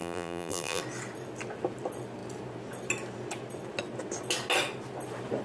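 Scattered light clicks and clinks against a dinner plate as baked chicken is picked apart by hand, the sharpest a quick pair about a second before the end, over a low steady hum.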